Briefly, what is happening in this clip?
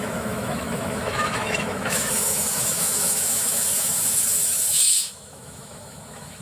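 Narrow-gauge steam locomotive running past close by, its rumble growing louder.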